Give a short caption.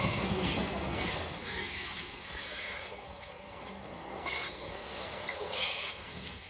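Covered hopper cars of a freight grain train rolling past, their steel wheels on the rail giving a high hiss and squeal that swells and fades unevenly, with some clatter.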